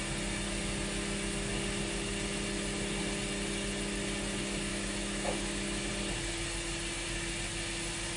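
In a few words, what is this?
microwave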